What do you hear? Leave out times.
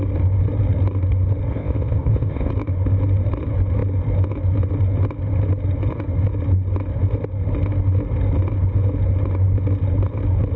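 Steady low rumble of wind and road vibration picked up by a camera mounted on a moving bicycle's seat post.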